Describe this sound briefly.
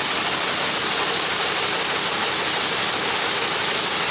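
Radial engine of a Spirit of St. Louis replica monoplane running steadily on the ground, its propeller turning, with an even, unchanging level.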